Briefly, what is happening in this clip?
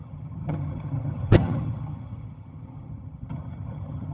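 Aerial firework shells bursting.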